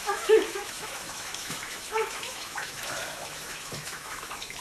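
Water dripping and trickling steadily in a flooded room, with a couple of short, wordless vocal sounds, the loudest about half a second in.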